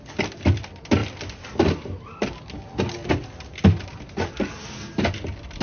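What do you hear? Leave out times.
Ostriches pecking at their feed.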